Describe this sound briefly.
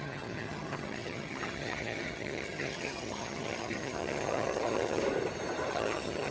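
Freight train tank cars rolling past close by.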